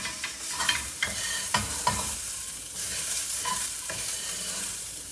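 Green beans and a dry spice blend being stirred in a pan over heat: a utensil scrapes and clicks against the pan several times over a steady sizzle. The strokes are frequent in the first half, then the sizzle carries on with only a few more.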